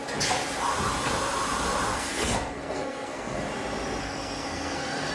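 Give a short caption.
Mazak Quick Turn 10N CNC lathe starting its cycle.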